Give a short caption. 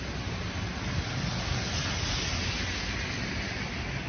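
Steady rain on an umbrella and a wet city street: a continuous even hiss.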